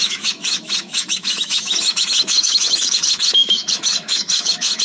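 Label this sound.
munia chicks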